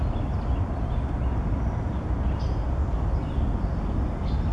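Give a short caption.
Scattered songbird chirps and calls over a steady low background rumble.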